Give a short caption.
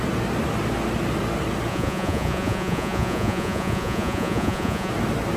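Steady, loud rushing noise with a low hum in an underground subway station, unchanging and without clicks or knocks.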